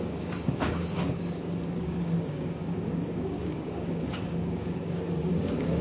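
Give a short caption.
Scania N230UB bus's five-cylinder diesel engine heard from inside the saloon while the bus drives along, its pitch rising and falling through repeated acceleration and gear changes.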